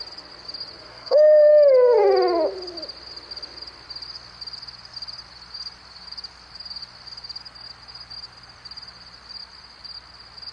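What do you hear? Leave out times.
Bird calls.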